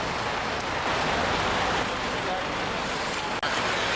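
Steady city street noise: road traffic with the indistinct voices of people standing about, broken by a sudden brief dropout near the end.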